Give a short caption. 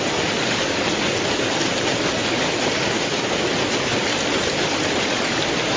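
Waterfall: a steady, unbroken rush of falling water, hissy rather than deep, with no change in level.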